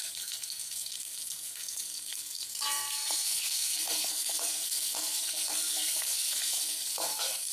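A tempering of mustard seeds, cumin, dried red chillies, green chillies and ginger sizzling in hot oil and ghee in a metal kadai. From about two and a half seconds in, a metal ladle scrapes and clinks against the pan as it is stirred, and the sizzling gets louder.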